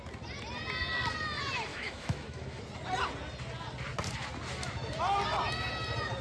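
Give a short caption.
A volleyball rally.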